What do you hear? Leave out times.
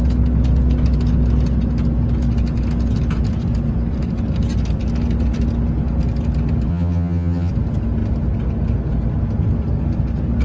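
A heavy diesel engine running steadily at a constant speed, with a steady hum and only small rises and falls in level.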